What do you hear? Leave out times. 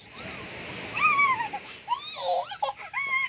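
A toddler squealing and babbling excitedly in high, sliding tones, without words, over a steady high-pitched drone of insects.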